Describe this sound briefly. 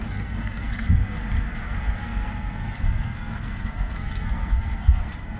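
Diesel train engine running with a steady low drone that slowly fades.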